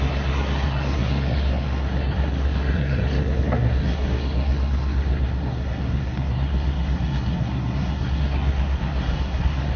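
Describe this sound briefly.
Semi-truck's diesel engine idling.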